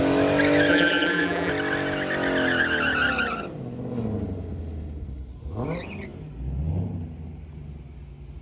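Drag-racing muscle cars, a Ford Mustang and a Dodge Challenger, passing at full throttle. The engines are loud with a high whine and a falling pitch, and the sound cuts off abruptly about three and a half seconds in. A second, quieter pass follows around five and a half seconds in, its pitch sweeping up and then down.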